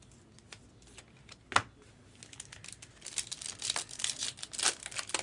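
Foil wrapper of a Bowman Sapphire trading-card pack being torn open and crinkled by hand. A single sharp click comes a little over a second in, then a run of dense crackling from about three seconds on, loudest near the end.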